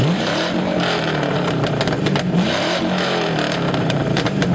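A car engine revving: the pitch rises quickly at the start, the engine runs on steadily, then it revs up again about two and a half seconds in. Several sharp clicks come near the end.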